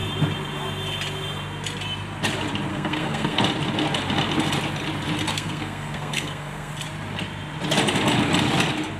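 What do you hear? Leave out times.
Caterpillar E70 tracked excavator's diesel engine running steadily, with several louder spells of the bucket scraping and dragging gravel across the road surface.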